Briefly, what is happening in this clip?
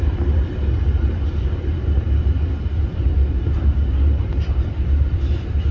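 Long freight train of covered hopper wagons rolling past at close range: a steady low rumble with scattered clicks and knocks, growing slowly quieter.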